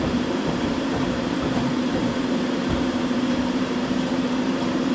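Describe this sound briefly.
Bryant Plus 90 gas furnace starting a heating cycle: the draft inducer motor spins up and runs with a steady hum that slowly grows louder, with a few sharp clicks along the way.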